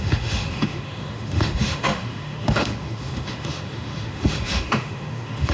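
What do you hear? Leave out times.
Kitchen knife cutting raw chicken fillet into pieces on a plastic cutting board.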